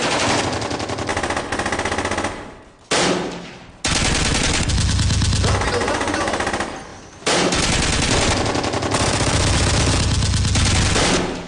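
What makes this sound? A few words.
gunfire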